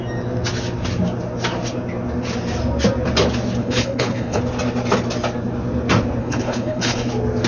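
A series of light knocks and clicks, scattered irregularly, the loudest about five and a half seconds in, over a steady low hum.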